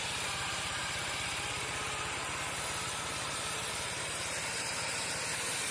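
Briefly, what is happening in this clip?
Diesel engine of a walk-behind two-wheel hand tractor running steadily under load with a fast, even low pulse, driving a front-mounted mower through brush and undergrowth.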